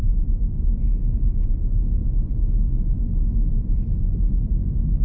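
Steady low rumble of a Mitsubishi Xpander Cross driving on a mountain road, heard inside the cabin: its 1.5-litre four-cylinder engine and tyre noise blend into an even drone.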